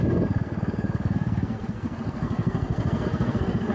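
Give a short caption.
Motorcycle engine running as the bike rides along, its note swelling and easing off a few times with the throttle.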